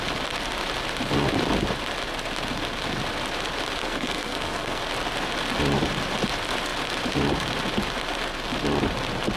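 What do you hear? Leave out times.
Heavy rain falling on a car's roof and windshield, heard from inside the car as a dense, steady hiss.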